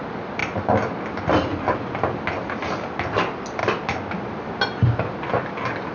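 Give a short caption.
Spoons and cutlery clinking and tapping against cups and bowls at a breakfast table.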